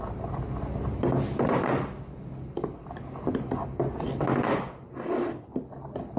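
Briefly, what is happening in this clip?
A utensil stirring thick pancake batter in a glass bowl, clinking and scraping against the glass in irregular strokes.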